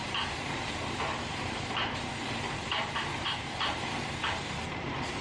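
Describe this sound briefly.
Aerosol spray can of glossy clear coat hissing in passes over a painted motorcycle wheel, over a steady low hum. Short sharp clicks are scattered through it.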